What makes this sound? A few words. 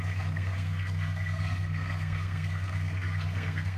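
pouring liquid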